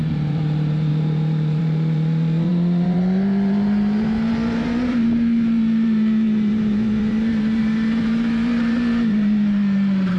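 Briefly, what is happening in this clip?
Honda CBR1000's inline-four engine running under way, its note rising and falling several times as the revs go up and down.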